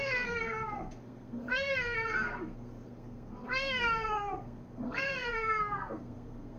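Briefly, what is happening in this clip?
A person imitating a cat's meow, over and over.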